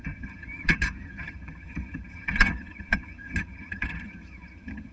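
Irregular sharp knocks and clicks from hands working on a Formula SAE race car right beside the car-mounted camera, over a steady low hum.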